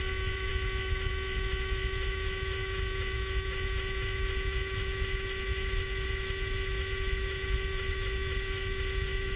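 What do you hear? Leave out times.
Electric motorcycle's drive motor whining at one steady pitch while cruising at constant speed, over a low rumble of wind and road noise on the microphone.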